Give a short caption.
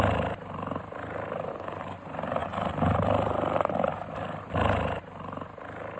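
Cheetah purring in a low rumble that swells and fades.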